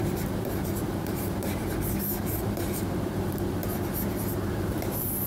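Plastic stylus scratching and tapping faintly on a pen-tablet screen during handwriting, with scattered light ticks, over a steady low hum.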